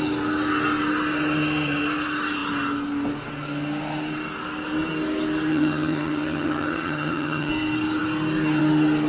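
Royal commercial upright vacuum cleaner running on carpet. Its motor holds a steady hum at one pitch, while the suction noise swells and fades as it is pushed back and forth.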